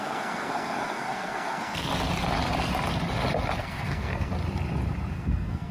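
Creek water running over a shallow rapid. About one and a half seconds in it gives way to a ute driving across a timber plank bridge, its tyres rumbling over the boards with a few sharp knocks, fading as it moves away.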